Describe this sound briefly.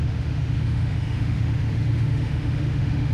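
Diesel freight locomotives approaching, a low engine drone that grows steadily louder as they near.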